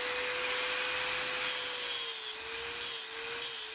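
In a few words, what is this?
angle grinder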